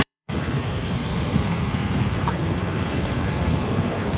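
After a brief dropout a moment in, insects drone steadily in one unbroken high-pitched tone.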